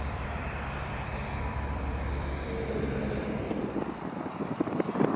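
Propeller aircraft engine droning steadily as it flies past, giving way about four seconds in to gusty wind buffeting on the microphone.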